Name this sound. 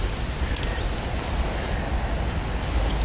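bird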